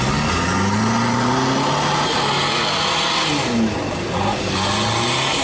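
Off-road 4x4 truck engine revving hard under load as it drives through deep mud and water, its pitch rising and falling, over the rush of splashing water.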